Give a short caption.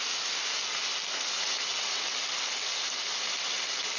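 T-bone steak frying in a hot cast-iron skillet: a steady sizzling hiss.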